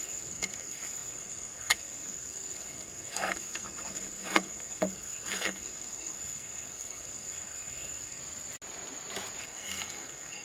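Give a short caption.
Insects chirring in one steady high-pitched drone, with scattered knocks and clicks now and then.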